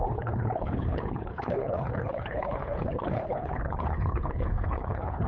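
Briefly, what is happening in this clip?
Seawater gurgling and sloshing heard from below the surface, muffled, with a low rumble.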